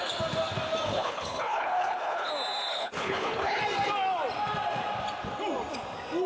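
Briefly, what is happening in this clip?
Futsal play on an indoor wooden court: many short rubber-shoe squeaks sliding up and down in pitch as players turn and stop, with sharp ball kicks and players' shouts.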